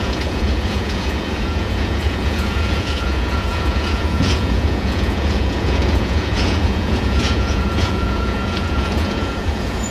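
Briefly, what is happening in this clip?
Railway train rolling along the track with a steady low rumble.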